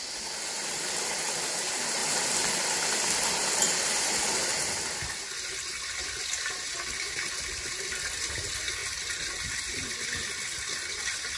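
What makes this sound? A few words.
stream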